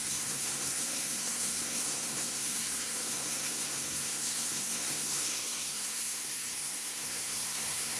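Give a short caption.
Electric angle grinder running with an abrasive polishing disc on a steel tool blade: a steady high whine and hiss of the disc working the metal toward a mirror finish.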